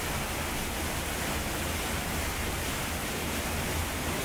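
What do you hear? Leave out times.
Motor barge's propeller churning the lock water into a steady rushing wash as the barge gets under way, over a low engine rumble.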